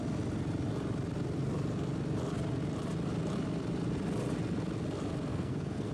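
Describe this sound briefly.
Many dirt bike engines running together in a dense, steady din, from a packed group of motocross and enduro bikes with their riders aboard.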